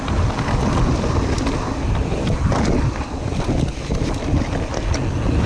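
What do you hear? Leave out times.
Wind buffeting the action camera's microphone as a mountain bike descends a dirt and gravel trail at speed. The tyres rumble over the ground and the bike knocks and rattles over bumps.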